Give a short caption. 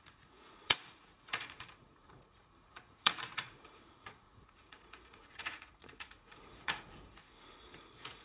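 Plastic clips of a ThinkPad X260's screen bezel snapping loose as fingers pull the bezel up off the display: a series of sharp clicks at irregular intervals.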